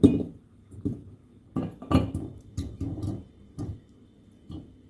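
Kiwi slices dropped one by one into a glass jar, each landing with a soft knock against the glass and the slices below. About nine irregular drops, the loudest near the start, thinning out toward the end.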